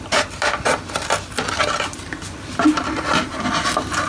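Scissors cutting through a plastic milk bottle: a series of short, irregularly spaced snips.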